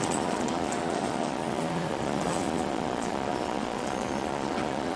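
Ride inside a TTC CLRV streetcar in motion: steady running noise of the car on its rails, with a few clicks about the first half-second.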